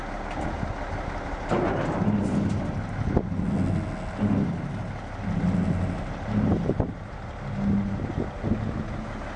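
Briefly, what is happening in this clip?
Dump truck's Caterpillar 3306 inline-six diesel running steadily while the raised dump bed comes down.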